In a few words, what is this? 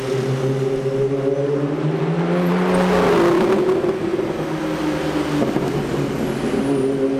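car engine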